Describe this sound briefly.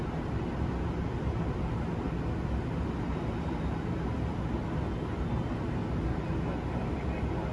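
Steady flight-deck noise of an airliner on final approach: an even rush of airflow and engine noise with a low rumble underneath, holding level throughout.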